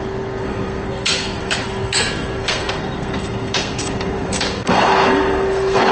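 Metal clicks and knocks from a hydraulic floor jack being worked under a van, then two louder rushes of noise about four and a half and five and a half seconds in, over a steady hum.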